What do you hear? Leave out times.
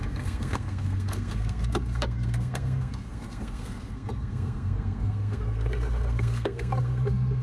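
A car engine idling, heard as a steady low hum inside the cabin. Scattered light clicks of plastic trim and wiring connectors being handled come through now and then.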